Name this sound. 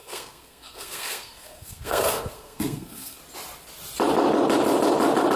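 floor tile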